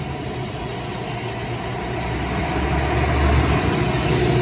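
An engine running, with a steady low hum, growing steadily louder.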